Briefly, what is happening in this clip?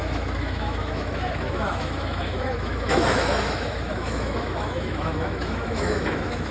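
Many people talking in an open-air crowd over a steady low rumble.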